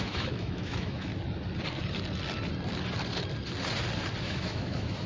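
Wind buffeting the microphone, a steady low rumble, with a few short crackles about 0.2 s and 3.6 s in.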